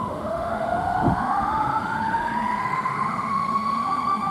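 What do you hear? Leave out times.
A fire engine's diesel engine pulls away under load.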